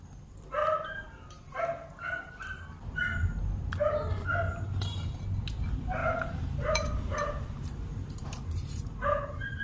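A dog barking in strings of short, pitched yaps with brief pauses between them, alongside a few sharp clicks of metal cutlery against a ceramic bowl.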